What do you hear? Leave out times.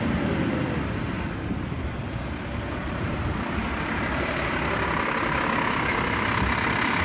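Mack LEU garbage truck's engine running as the truck draws closer and grows louder.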